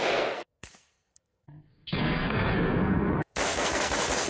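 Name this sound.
gunfire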